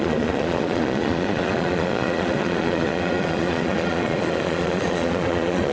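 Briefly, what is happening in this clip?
Freight cars of a mixed freight train rolling past: a steady rumble and clickety-clack of wheels over the rail joints, with faint high-pitched ringing from the wheels.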